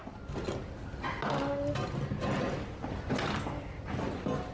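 A few sharp knocks and clicks of kitchen utensils and plastic lunchbox containers, the one about one and a half seconds in ringing briefly. Toward the end, metal tongs clicking against an air fryer basket while picking out chicken nuggets.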